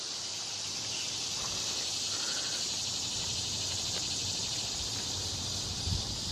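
Steady high-pitched chorus of insects, with one brief low thump about six seconds in.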